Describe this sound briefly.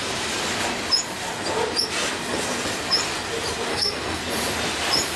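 Covered hopper cars of a grain train rolling past close by: a steady rumble of steel wheels on rail.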